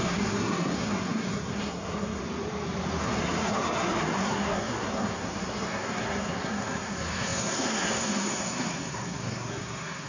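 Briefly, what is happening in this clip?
Motor vehicle engine running steadily, a continuous low hum that swells and eases in loudness.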